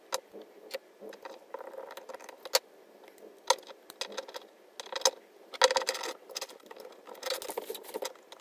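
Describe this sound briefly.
Small aluminium and brass parts and steel screws clicking and knocking as they are handled and fitted together by hand.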